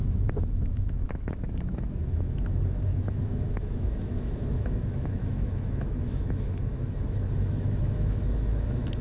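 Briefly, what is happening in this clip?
Steady low rumble of travel along a road, road and wind noise, with scattered light clicks.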